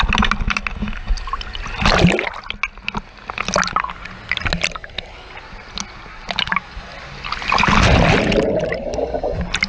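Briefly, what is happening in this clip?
Wave-pool water sloshing and splashing around a waterproof action camera at the surface, in irregular gushes.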